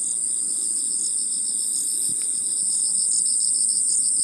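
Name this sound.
crickets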